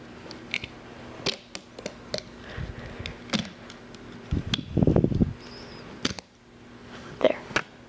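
Small clicks and rustling of rubber loom bands and plastic loom pegs being handled as a rubber-band figure is pulled off the loom, with a louder muffled rustle about five seconds in.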